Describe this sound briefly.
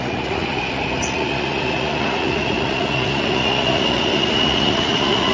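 Taipei Metro C321 train's variable-frequency traction inverter whining as the train accelerates away from a station.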